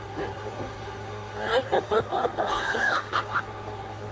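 Stifled laughter through a covered mouth: a run of short, high-pitched snickers about one and a half seconds in, over a steady low hum.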